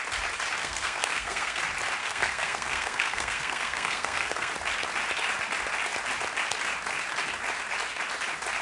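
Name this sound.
audience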